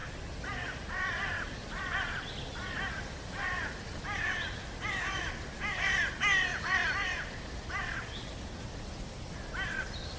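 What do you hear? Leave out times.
Crows cawing.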